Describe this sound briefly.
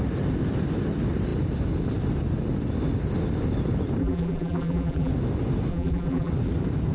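Motorcycle riding at a steady cruising speed: a constant mix of engine and wind noise, with no change in throttle.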